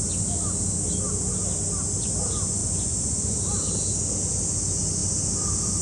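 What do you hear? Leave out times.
Steady high-pitched drone of insects, with a few faint clicks.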